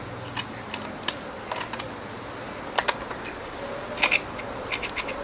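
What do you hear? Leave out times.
Blunt knife scraping and picking boiled flesh off a deer skull: faint, irregular small clicks and scratches of the blade on bone.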